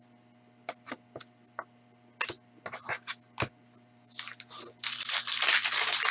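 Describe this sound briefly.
A foil trading-card pack being torn open.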